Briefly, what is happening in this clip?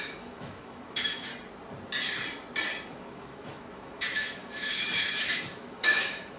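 Steel smallsword blades clinking and scraping against each other in a series of about eight or nine contacts, some short ringing taps and some longer slides of blade along blade, as the blades engage and thrust.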